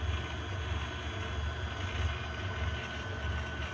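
KitchenAid stand mixer running at a steady speed, its flat beater churning butter, sugar, egg, milk and vanilla in the steel bowl: an even motor hum with a faint high whine.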